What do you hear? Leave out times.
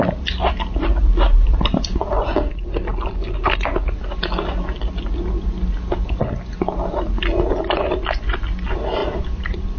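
Close-miked eating: chewing and biting with wet mouth sounds and many sharp clicks and crunches, over a faint steady low hum.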